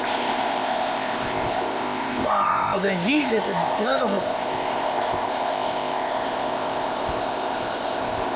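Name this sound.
propane burner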